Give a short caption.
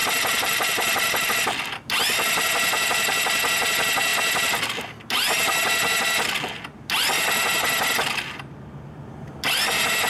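A Chinese scooter's electric starter motor cranking the engine in repeated bursts with the spark plug removed and grounded against the engine for a spark test, so the engine spins without firing.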